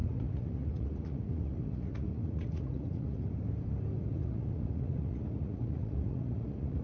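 Steady low rumble of engine and airflow noise inside the cabin of a CRJ-700 regional jet climbing after takeoff, its two rear-mounted GE CF34 turbofans at climb power.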